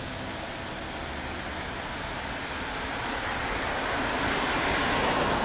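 Passing traffic: the rush of a vehicle going by, swelling to its loudest about five and a half seconds in and then fading.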